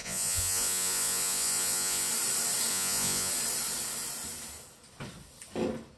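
Water sprayed from a mist spray bottle: one steady hiss lasting about four seconds, fading out. Near the end, plastic grocery bags rustle.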